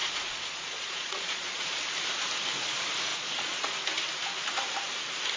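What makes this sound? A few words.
thunderstorm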